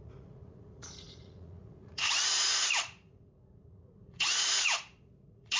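Cordless drill run in three short bursts, each under a second, its motor whine falling away as it stops. It is spinning a router bit whose stiff, notchy bearing has just been freed with router bearing lubricant.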